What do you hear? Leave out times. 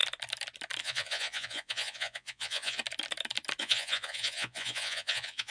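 Mechanical keyboard with Kailh BOX Night Firefly clicky switches, SA-profile ABS keycaps, an FR4 plate and an aluminium case, typed on fast and continuously with crisp clicks.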